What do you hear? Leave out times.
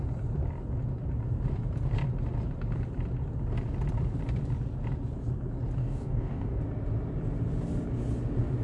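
Vehicle engine running steadily with road rumble while driving.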